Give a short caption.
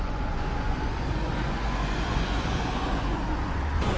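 A natural gas bus's engine running close by.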